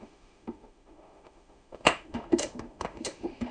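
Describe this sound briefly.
Metal track links of a 1/6 scale tank model clicking and clinking irregularly as the loose track is handled to take up its slack.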